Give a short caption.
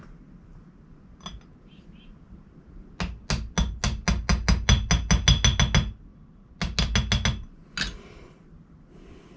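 Small hammer tapping a pin punch to drive a pin into a rifle bolt.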